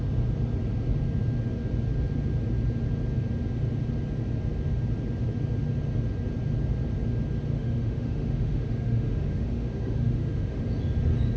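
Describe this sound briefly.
Seoul Subway Line 4 electric train running, heard from inside the car: a steady rumble of wheels and running gear with a thin, steady high tone over it.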